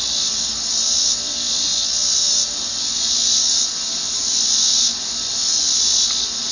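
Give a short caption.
Insects chorusing outdoors.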